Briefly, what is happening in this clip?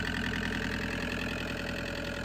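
Komatsu PC50UU-2E mini excavator's diesel engine idling steadily.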